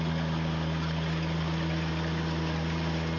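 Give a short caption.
Ventrac 4520 compact tractor's engine running steadily.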